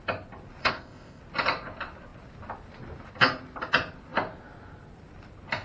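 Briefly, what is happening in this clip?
Irregular clicks, knocks and rattles of bolts, nuts and metal parts being handled while a portable generator's steel frame is assembled by hand.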